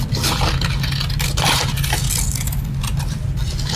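Scissors snipping through paper in a series of irregular cuts, with the sheet rustling as it is turned; a steady low hum underneath.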